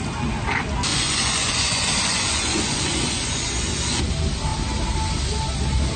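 High-pressure water spray hissing against a car. It is loud from about half a second in until past the midpoint, then drops to a quieter hiss, over a steady low rumble.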